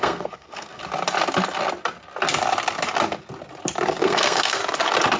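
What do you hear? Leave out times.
Clear plastic bag crinkling and crackling in many quick irregular bursts as it is handled and pulled at to free a toy figure from it.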